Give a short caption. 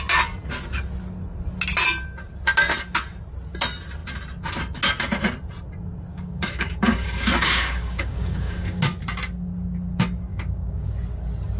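Stainless-steel stove-pipe sections of a Winnerwell Nomad camping wood stove clanking, clinking and scraping against each other and the stove body as they are pulled out and set down, in several busy spells of metal knocks.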